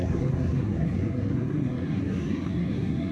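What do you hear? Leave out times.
Jet boat engine running at speed as the boat passes on the river.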